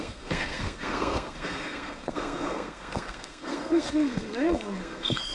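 Footsteps scuffing on a dry dirt and stone hiking trail: irregular short steps and scrapes, with a brief voice murmuring near the end.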